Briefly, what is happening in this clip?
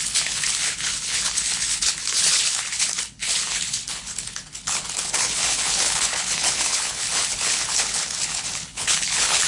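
Small clear plastic bags of diamond-painting drills crinkling as they are handled and sorted into a larger plastic bag.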